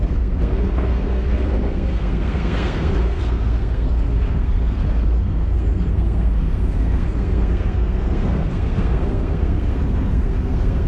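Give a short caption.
Freight train running: a loud, steady low rumble of wheels and cars that holds without a break.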